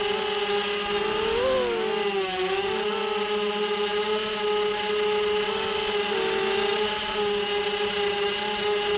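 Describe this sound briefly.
Small radio-controlled drone's electric motors and propellers whining steadily, heard from the camera on board.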